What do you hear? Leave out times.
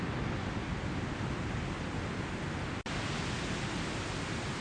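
Steady rushing noise of breaking ocean surf, with no distinct separate crashes; its tone shifts a little a couple of times.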